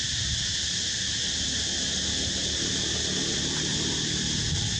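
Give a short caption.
Steady, high-pitched chorus of insects, an unbroken drone.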